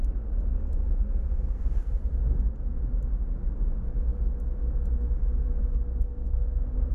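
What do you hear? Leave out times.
Daihatsu Copen driving at a steady cruise: a loud, steady low rumble of road and wind noise under an engine drone that holds a nearly constant pitch.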